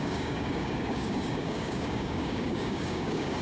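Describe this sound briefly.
Freight train of open coal wagons hauled by an ET22 electric locomotive rolling past: a steady, loud rolling rumble with repeated wheel clicks on the rails.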